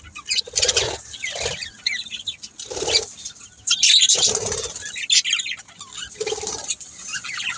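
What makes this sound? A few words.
budgie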